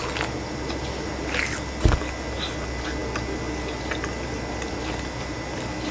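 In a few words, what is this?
chewing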